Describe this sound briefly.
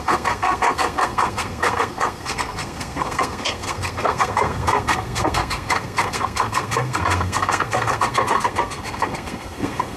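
Ratchet wrench clicking in quick runs, working a part on a Vanguard EFI mower engine.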